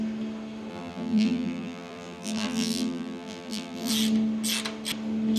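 Scattered short metallic clicks and scrapes as the oil drain plug is fitted into a PW1100G engine's lubrication unit. Under them runs a steady hum that swells and fades about every second and a half.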